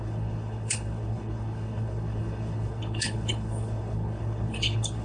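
A few faint, short plastic clicks as the parts of a Mastermind Creations Proditor Nimbus transforming robot figure are handled while a wing is fitted to its shoulder: one about a second in, one after three seconds, and a couple near the end. Under them is a steady low hum.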